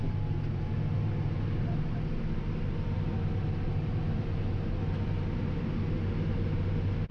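John Deere tractor's diesel engine running steadily under load, heard from inside the cab, while it pulls a 12-row strip-till rig through the soil. A faint steady whine sits above the engine drone, and the sound drops out for a moment near the end.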